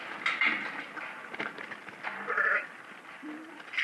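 Sheep bleating a few times in short calls, with scattered knocks of hooves on the dirt as the flock runs.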